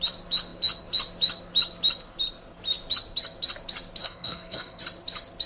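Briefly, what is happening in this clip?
Duckling peeping.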